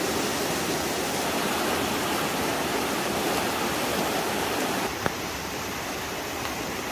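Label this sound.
river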